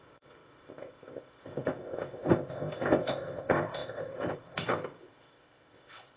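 Quick-release vise of a DeWalt DW872 metal-cutting saw being worked by hand: a run of metallic clicks and rattles from the lever and spring-loaded screw, ending in a sharper click about four and a half seconds in.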